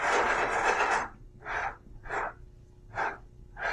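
Dry-erase marker writing on a whiteboard: one long scratchy stroke lasting about a second, then four short strokes about half a second apart.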